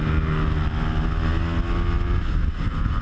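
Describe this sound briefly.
Bajaj Pulsar 200 single-cylinder four-stroke race bike engine, stock except for an aftermarket exhaust, at racing speed. Its note climbs and drops again and again through gear changes, over a constant rush of wind on the microphone.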